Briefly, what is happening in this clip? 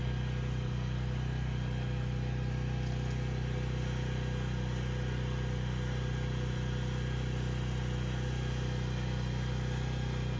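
Hydraulic power unit driving a 100-ton track pin press, running with a steady hum as the press works on an excavator track link pin.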